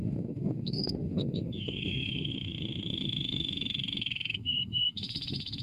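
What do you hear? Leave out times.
Canary singing: a few short chirps.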